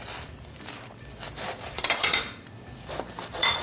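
Table knife sawing through a crisp toasted grilled cheese sandwich, the blade scraping the bread in short strokes, with one sharp metallic clink near the end.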